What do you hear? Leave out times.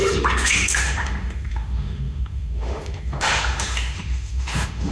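Water sloshing and splashing in a plastic washtub as hands scoop and rub water over a wet cat, coming in several irregular bursts.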